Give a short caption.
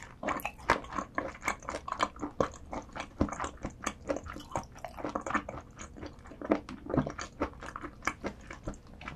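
Close-miked eating sounds of croaker dishes.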